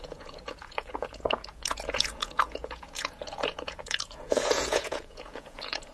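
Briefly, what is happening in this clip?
Close-miked mukbang eating: wet chewing and smacking of soft-boiled egg and shrimp in sauce, with a few louder slurpy swells.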